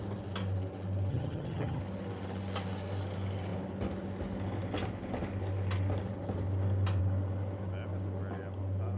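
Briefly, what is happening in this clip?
Mountain coaster sled running along its steel rail: a steady low rumble with scattered clicks and knocks.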